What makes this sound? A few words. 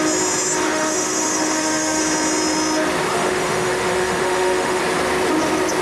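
CNC router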